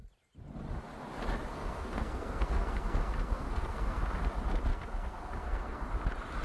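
Wind buffeting the microphone and road noise from a vehicle travelling at highway speed. It cuts in abruptly about half a second in, with a heavy low rumble.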